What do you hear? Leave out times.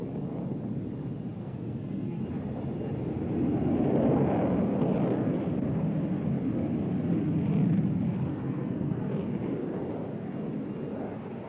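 Dassault Mirage 2000 single-engine delta-wing jet fighter flying a display, its jet roar swelling and fading in waves as it passes and manoeuvres.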